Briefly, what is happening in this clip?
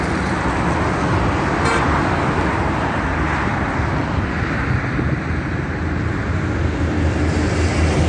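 Steady road traffic noise from cars passing on a bridge roadway.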